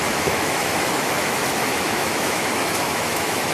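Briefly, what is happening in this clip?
Steady heavy rain falling on trees and grass, an even hiss with no let-up.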